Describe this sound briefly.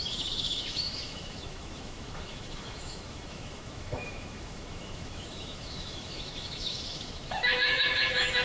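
Llama calls.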